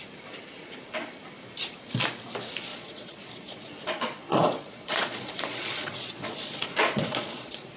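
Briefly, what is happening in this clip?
Kraft paper being handled and rubbed flat along its creases on a cutting mat: dry rustling and rubbing in several stretches, with scattered light knocks.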